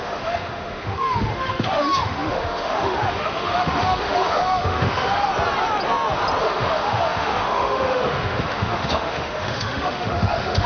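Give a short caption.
Basketball game on a hardwood court: a ball dribbling and sneakers squeaking, over a steady noise of a large arena crowd.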